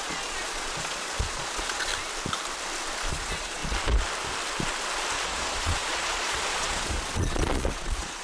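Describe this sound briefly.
Steady rush of glacial meltwater, with gusts of wind thumping on the microphone.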